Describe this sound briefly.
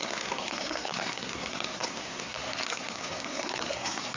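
Steady rain falling, with many sharp drop impacts close by scattered throughout.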